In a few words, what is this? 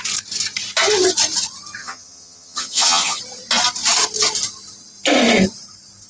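aluminium foil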